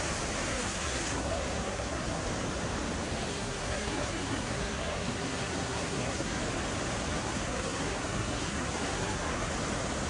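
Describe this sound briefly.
Athabasca Falls: the Athabasca River pouring over the rock lip into the gorge, a loud, steady rush of falling water that is heavy in the low end.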